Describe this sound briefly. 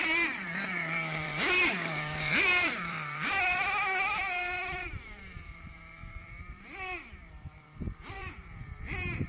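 Axial .32 nitro two-stroke engine in an RC monster truck revving hard in repeated bursts, its pitch climbing and falling back, dropping to a lower idle between runs.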